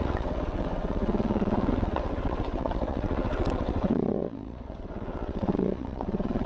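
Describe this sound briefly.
KTM 690's big-bore single-cylinder engine revving up and down over and over at low speed on a rough off-road climb, the throttle opening and closing in short blips.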